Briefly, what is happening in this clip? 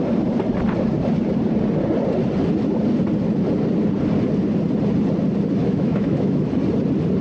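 Steady rumble and hum of a Stern & Hafferl Atterseebahn metre-gauge electric train, heard from on board.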